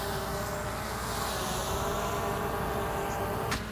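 DJI Mavic Air 2 quadcopter's propellers running in a steady buzzing hum as it lifts off on auto takeoff and hovers a few feet above the ground.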